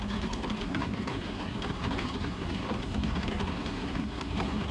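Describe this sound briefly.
Moderate summer rain falling on a roof window (skylight): a steady, even patter of many small drop impacts on the window.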